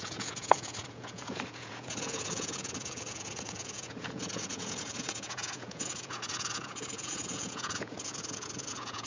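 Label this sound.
pen on paper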